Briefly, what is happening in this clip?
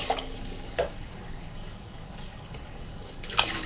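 Water poured in several short pours into sugar in a metal karahi, as sugar syrup is started.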